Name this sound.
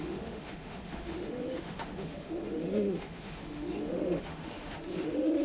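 pigeon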